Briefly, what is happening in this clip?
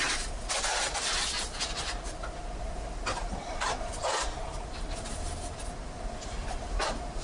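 Hands rustling and pressing perlite-rich potting mix and stones around jade plants in a plastic pot: scattered light scrapes and gritty clicks, a few sharper ones, over a faint steady hum.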